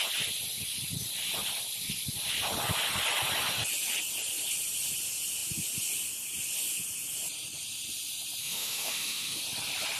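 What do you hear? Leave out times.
Grey primer being sprayed onto a bare metal model car body: a steady hiss of spray, broken by a few short gaps and sudden changes.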